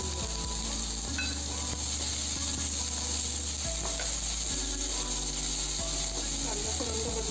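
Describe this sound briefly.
Mustard seeds sizzling in hot oil in a steel kadhai: a steady frying hiss with a few sharp pops. Under it.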